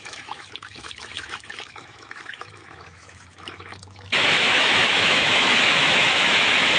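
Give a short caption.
Hands rinsing a fresh fish in a plastic basin of water: soft, irregular splashing and dripping.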